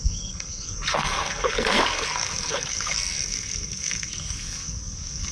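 Water splashing and swishing for about a second, starting about half a second in: a large hooked wallago catfish churning the surface during the fight.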